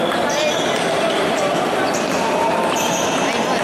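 Table tennis balls clicking faintly and irregularly off paddles and tables, several tables in play at once, over a low murmur of voices, with a few brief high squeaks.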